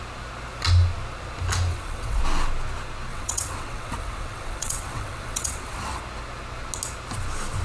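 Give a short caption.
Trading cards being handled and flipped through one by one: a scatter of soft clicks, taps and card-stock slides, with a few low bumps.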